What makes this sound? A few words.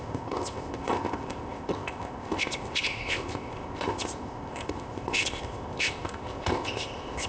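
tennis ball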